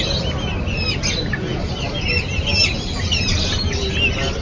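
Caged young birds, quail and chicken chicks, cheeping: many short high chirps overlapping one another over a low steady background rumble.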